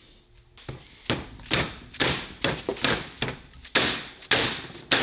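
Metal hammer striking a Honda CT70 front fork tube, about ten sharp blows at roughly two a second starting about a second in, each with a short metallic ring, to knock the fork apart.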